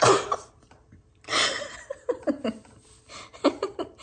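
A person sneezes once, sharp and loud, then laughs in a few short bursts.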